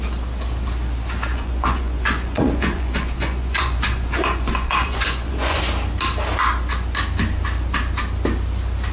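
A measuring cup patting and pressing a graham cracker crumb crust into a glass baking dish: light, irregular taps and clicks, starting about one and a half seconds in.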